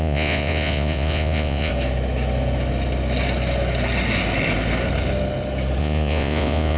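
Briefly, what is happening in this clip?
Excavator-mounted Advance Forestry RDM 34 mulcher head, driven by a 55 hp hydraulic power pack, shredding brush, with its engine running steadily underneath.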